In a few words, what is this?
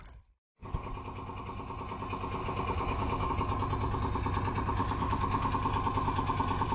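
boat engine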